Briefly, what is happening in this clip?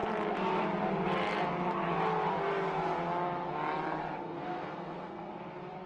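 Four-cylinder mini stock race car engines running hard, the pitch rising and falling as they accelerate and back off around the track.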